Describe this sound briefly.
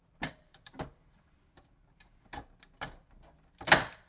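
Irregular clicks, taps and short rasping peels as blue shipping tape is pulled off the plastic body of an Epson L3250 inkjet printer and its parts are handled.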